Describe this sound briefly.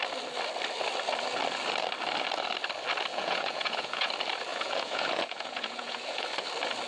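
Plarail toy train running along plastic track: a steady rattling run from the small battery motor and gears, with frequent sharp clicks and knocks as the wheels cross the track joints.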